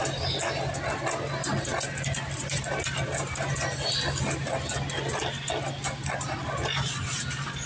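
Small cordless rotary tool running with a faint steady hum, its fine bit ticking and scratching irregularly against a plastic chair as it picks dirt out of small pits that sandpaper cannot reach.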